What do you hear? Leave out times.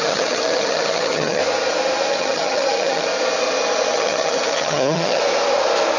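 Solar power inverter's cooling fan running, a steady hum with a constant tone.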